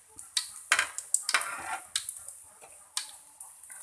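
Hot frying oil in a wok crackling and popping irregularly as fried fish drains above it, with two short louder scraping sounds about one and two seconds in from the metal spatula in the pan.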